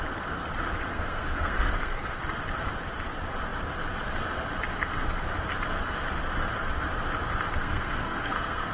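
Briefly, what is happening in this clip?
Bicycle rolling fast along a dirt forest trail.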